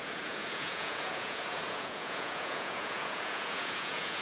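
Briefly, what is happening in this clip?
Ocean surf breaking on a beach: a continuous rushing wash that swells and fades with each set of waves.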